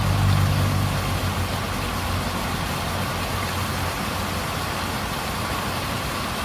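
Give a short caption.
Paddlewheel aerator running in a pond: the steady hum of its motor under the continuous splash and churn of the paddles beating the water.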